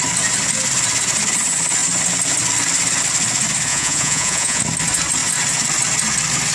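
Power drill running steadily as it bores into a wooden tabletop, its motor giving a high whine.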